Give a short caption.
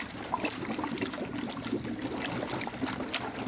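Hydrogen-oxygen (HHO) gas from an electrolysis generator bubbling steadily through water out of a hose, a dense fizzing and gurgling full of small pops.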